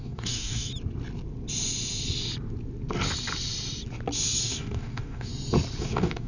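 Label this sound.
cockroach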